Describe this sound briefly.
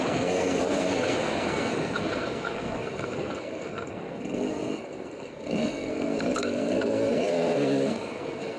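Dirt bike engine being ridden hard, its pitch rising and falling with the throttle.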